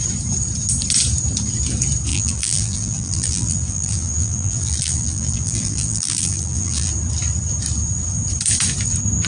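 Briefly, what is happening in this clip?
Night insects trilling in one steady, high, unbroken tone over a low steady rumble.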